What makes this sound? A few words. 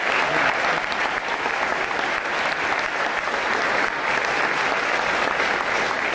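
applause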